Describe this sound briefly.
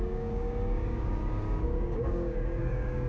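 Lamborghini Aventador SV's naturally aspirated V12, fitted with a catless Fi Exhaust system, running loud under acceleration. The sound cuts in abruptly a moment in, and its pitch climbs slowly.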